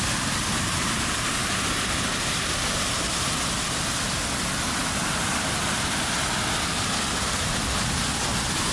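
Heavy storm surf: large waves breaking and washing up a sandy beach in a steady roar of water, a little louder at the start as a wave breaks.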